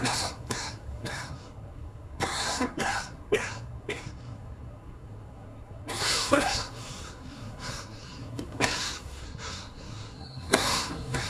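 A person coughing in a series of irregular fits, with short harsh coughs spread through, over a steady low hum.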